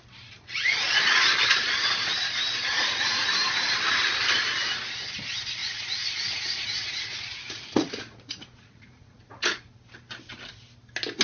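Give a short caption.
Slot cars' small electric motors whining as they race around a plastic track, the pitch rising and falling with the throttle.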